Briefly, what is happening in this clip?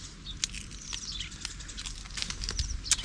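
Irregular sharp clicks and cracks of grilled mantis shrimp shells being broken open and peeled by hand, over a steady low rumble with a few faint high chirps.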